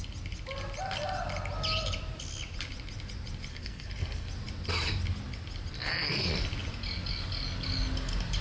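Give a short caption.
Background noise.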